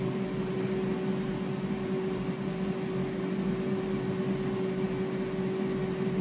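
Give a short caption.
Steady mechanical hum with a constant tone, as from a fan or running appliance, with a few faint light ticks.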